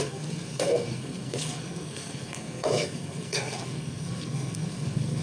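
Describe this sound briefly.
Sliced onions and green chillies frying in hot oil, sizzling, while a metal spatula stirs them, clinking and scraping against the metal pot.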